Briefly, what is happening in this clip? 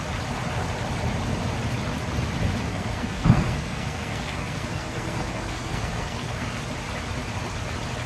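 Steady outdoor background noise.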